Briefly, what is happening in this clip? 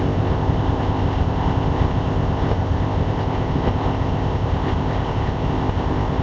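T-10M light aircraft's engine and propeller in flight, a loud steady drone heard inside the cockpit, with rushing airflow.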